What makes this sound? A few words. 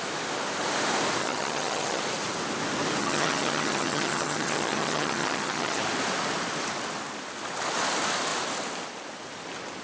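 sea waves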